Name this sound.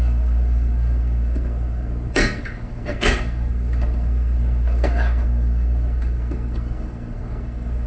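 plastic clicks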